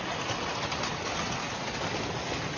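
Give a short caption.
Three-rail tinplate model trains running around the layout: the locomotive motors whir and the wheels clatter over the track in a steady rumble.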